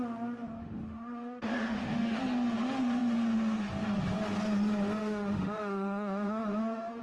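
Renault Clio rally car's engine revving hard through a bend, its pitch rising and falling as the driver works the throttle and gears. The sound jumps abruptly just under one and a half seconds in to a louder pass of the car.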